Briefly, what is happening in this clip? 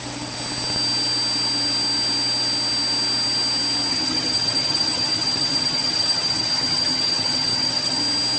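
Cessna T206's engine and propeller at climb power just after takeoff, a faint, steady drone heard under a hiss with thin high whine tones.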